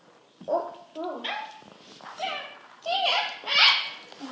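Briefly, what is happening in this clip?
A child's voice talking in short bursts, after a brief pause.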